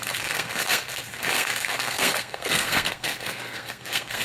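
Packaging crinkling and rustling as a new laptop is unwrapped and handled, with two sharp clicks about one and two seconds in.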